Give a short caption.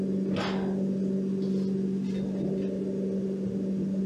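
Steady electrical hum, one low tone with a fainter higher tone above it.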